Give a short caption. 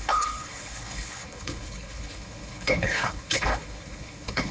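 Wooden spatula knocking and scraping in a nonstick frying pan as garlic slices are stirred in oil.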